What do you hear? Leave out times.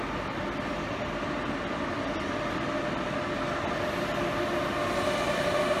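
Renfe AVE 'duck bill' high-speed train rolling slowly through the station: a steady running noise with a humming electric whine.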